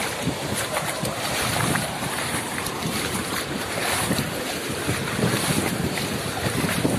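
Wind buffeting the microphone over breaking surf, with bare feet splashing through ankle-deep sea water.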